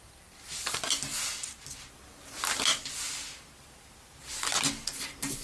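Cards being dealt one at a time onto a wooden tabletop: about five short snaps and slides of card on wood, the loudest about two and a half seconds in.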